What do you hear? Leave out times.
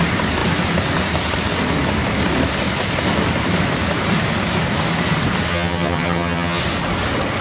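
Production-line machinery running, a steady, unbroken mechanical noise.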